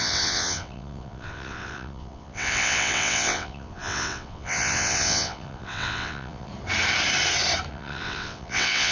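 A person blowing hard through a metal straw, pushing wet pour paint across a canvas. It comes as a series of breathy blasts of air, about five strong ones roughly two seconds apart, with shorter, fainter puffs between them.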